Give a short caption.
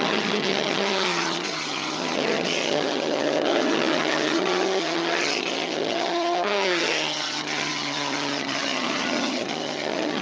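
Several racing car engines at high revs as cars run past on a circuit. Their pitch climbs again and again and falls back at each gear change, the engine notes overlapping.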